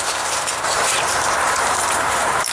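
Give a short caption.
Hand ratchet being worked.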